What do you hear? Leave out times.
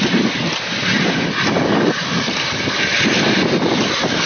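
GWR Castle Class four-cylinder 4-6-0 steam locomotive working hard as it approaches with a train of coaches, its exhaust beats coming in a continuous rhythmic chuffing.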